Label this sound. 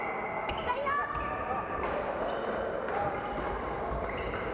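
badminton rally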